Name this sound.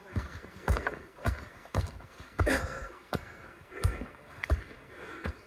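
footsteps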